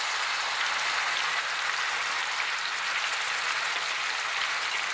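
Garlic-ginger paste frying in hot ghee in an iron kadhai, with a steady, dense sizzle as the wet paste hits the fat.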